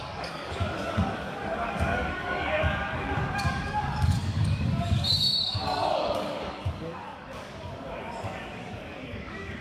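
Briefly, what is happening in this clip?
Basketball game in a sports hall: the ball bouncing on the wooden court amid players' and spectators' voices.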